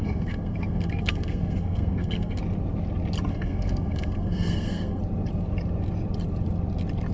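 Shrimp shells being peeled and pulled apart by hand over a plastic bag, with scattered small clicks and a brief crackle about four and a half seconds in. A steady low hum from the car's running engine lies underneath.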